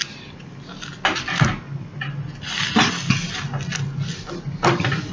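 Hands handling hair wefts and sewing them onto a mesh wig cap: light rustling and scattered clicks, with one sharp click about one and a half seconds in.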